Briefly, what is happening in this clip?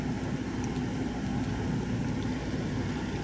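Steady low engine drone with a constant hum, from the cement carrier's diesel as it passes.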